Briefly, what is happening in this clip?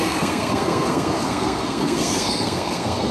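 Alstom Citadis light-rail trams running on street track: a steady rumble of steel wheels on rail.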